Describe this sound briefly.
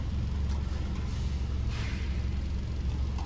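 A car engine idling steadily, heard from inside the cabin as a low hum while the car waits at a parking exit barrier.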